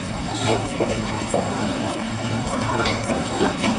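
Exercise bike in use: its moving parts squeak and tick about twice a second in time with the pedal strokes, over a steady low hum.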